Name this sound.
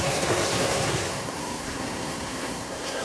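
irrigation sprinkler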